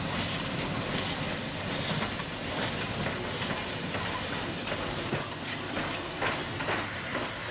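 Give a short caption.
Pt47 steam locomotive letting off a steady, loud hiss of steam, with a few short knocks scattered through it.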